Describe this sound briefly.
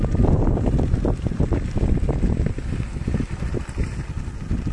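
Heavy wind buffeting the microphone.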